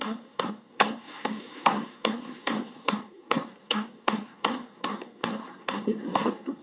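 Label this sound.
stone knocking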